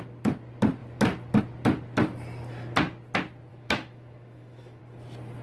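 A series of about ten sharp knocks on a wooden drawer front, struck to press marks for its fixing holes. They come roughly three a second, with a short pause after the eighth, and stop about three and a half seconds in.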